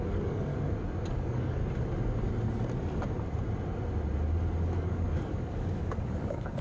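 Honda Odyssey minivan's engine running under throttle as the van drives through deep snow with its traction control switched off, heard from inside the cabin, with a steady rush of tyre and road noise under a low engine note that shifts slowly in pitch.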